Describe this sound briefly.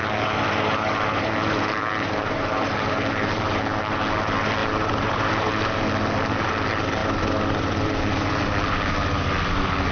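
Light helicopters' engines and rotors running steadily, loud and close, with a whirring drone.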